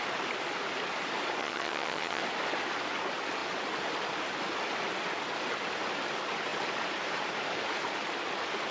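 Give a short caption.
Shallow rocky stream rushing steadily over and between stones in small cascades, with a few faint knocks.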